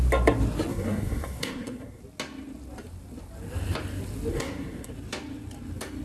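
Scattered light clicks and taps of metal cookware over a low steady hum.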